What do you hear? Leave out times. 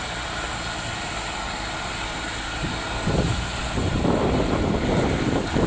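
Passenger train rolling away along the track, its rumble fading into the distance.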